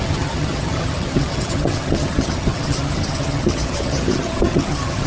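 Marker pen writing on a whiteboard: faint squeaks and small taps of the strokes as a word is written out.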